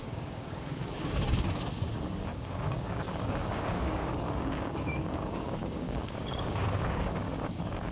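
Engine and road noise of the vehicle carrying the camera along a rough unpaved road, steady throughout, with wind buffeting the microphone.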